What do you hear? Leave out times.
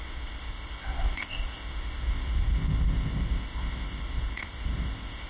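Four sharp, isolated computer mouse button clicks, unevenly spaced, over a low steady hum.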